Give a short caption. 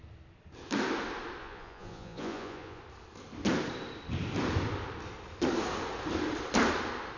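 Squash rally.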